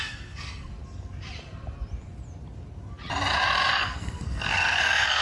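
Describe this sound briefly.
Blue-and-yellow macaws giving loud, harsh squawks.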